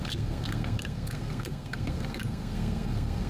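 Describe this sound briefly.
Hand ratchet clicking in irregular short runs while spark plugs are tightened by hand, over a steady low hum. The ratchet has a lot of backlash, so it is worked in many short strokes.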